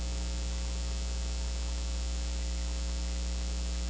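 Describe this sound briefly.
Steady electrical mains hum with a stack of higher overtones over a faint hiss, unchanging, with no other sound.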